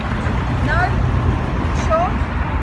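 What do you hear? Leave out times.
A puppy whimpering and whining in short rising-and-falling cries.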